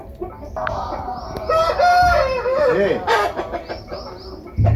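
Gamecock (fighting rooster) crowing: one long crow that starts about a second in, lasts about two and a half seconds and falls away at the end.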